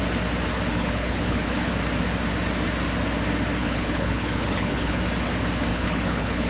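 Pratt & Whitney PT6A-60A turboprop turned over by its starter for a compressor wash, a steady, unchanging mechanical hum with a hiss over it.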